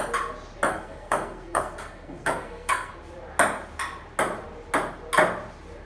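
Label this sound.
table tennis ball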